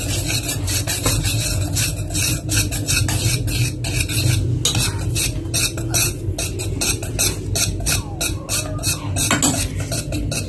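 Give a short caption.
Wire whisk beating runny cake batter in a stainless steel bowl: continuous rapid clicking and scraping of the wires against the metal.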